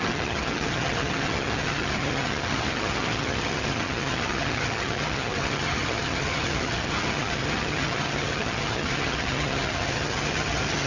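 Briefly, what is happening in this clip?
Car wash machinery running: a steady rushing noise with no clear pitch, like water spray and air blowers.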